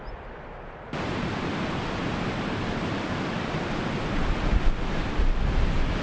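Wind blowing across the microphone: a loud rushing hiss with gusty low buffeting. It starts abruptly about half a second in and cuts off suddenly near the end.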